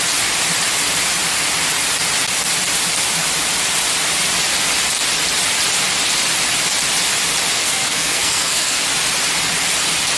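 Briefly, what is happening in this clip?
Steady rain falling through conifer forest: an even, unbroken hiss with scattered ticks of single drops.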